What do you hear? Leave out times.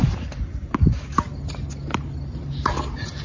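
Tennis balls struck by racket strings in a volley drill.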